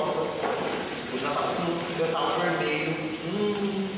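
A man's voice making wordless vocal sounds into a cupped hand: held hummed tones broken by short mouth clicks, in the manner of beatboxing or vocal imitation.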